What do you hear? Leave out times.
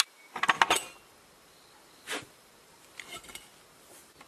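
Metal clanks and clinks of hand tools and parts while an old tractor's transmission is taken apart: a wheel hub being worked off the axle and wrenches knocking on the gearbox housing.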